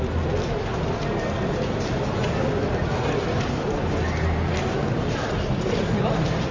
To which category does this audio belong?
Soundscapes > Urban